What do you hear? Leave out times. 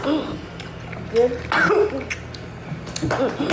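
A girl coughing several times in short, sudden fits, choking on sour hard candy that went down the wrong way, with some muffled words between the coughs.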